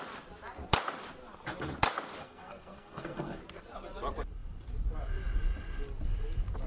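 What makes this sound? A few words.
pistol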